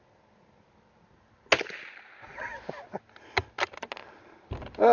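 A single .22 rimfire shot from a Remington 510 single-shot bolt-action rifle about one and a half seconds in, then a few light metallic clicks as the bolt is worked. Near the end, a man's short loud vocal exclamation.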